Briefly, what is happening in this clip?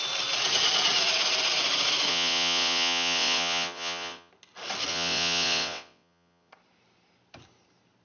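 Handheld electric drill boring into a wooden hull, its pitch wavering as it cuts.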